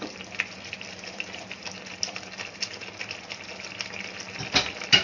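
Kofta curry gravy simmering in a pan, a faint bubbling with small pops, and two light knocks about half a second apart near the end.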